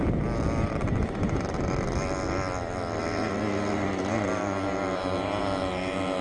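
Small two-stroke Fichtel & Sachs moped engine running hard under racing load. The sound is a rough rush of noise at first, then about two seconds in it settles into a steady, high-pitched engine drone that wavers briefly in pitch near the middle.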